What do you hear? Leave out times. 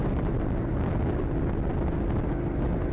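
A Honda NC700's parallel-twin engine runs as the motorcycle rides a gravel track, under a heavy low rumble of wind and tyres.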